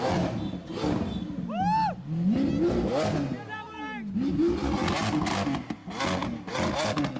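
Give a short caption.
Lamborghini Aventador's V12 revved again and again, its pitch climbing and dropping with each blip.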